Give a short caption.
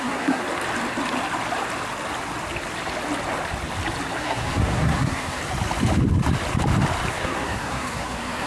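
Steady rush and trickle of shallow flowing water.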